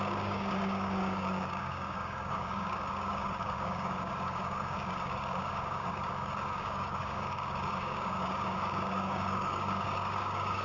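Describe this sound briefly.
Engine of a moving road vehicle running steadily under way, with road and wind noise.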